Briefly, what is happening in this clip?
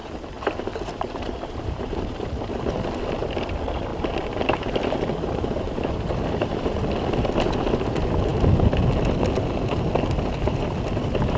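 Mountain bike descending a dirt trail.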